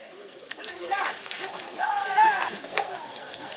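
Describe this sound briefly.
People's voices calling out in short bursts.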